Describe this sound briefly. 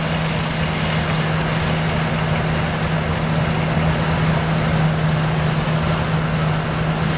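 John Deere T670i combine harvester running steadily while cutting flat oats: a constant engine hum under an even rush of threshing and header machinery noise.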